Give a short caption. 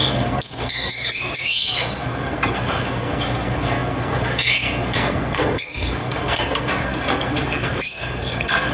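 Lovebirds chirping in high-pitched runs of rapidly repeated notes, several long bouts broken by short pauses.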